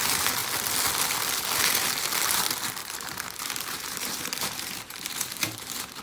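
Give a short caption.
A clear plastic bag crinkling and rustling as hands open it and handle the packed weather vane parts inside. The sound swells and fades with the handling.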